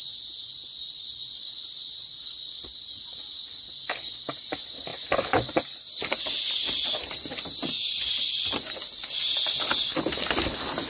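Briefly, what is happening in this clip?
A steady, high-pitched insect chorus runs throughout.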